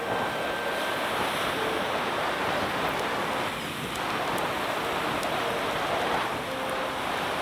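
Steady rush of sea surf washing on the shore, mixed with wind on the microphone.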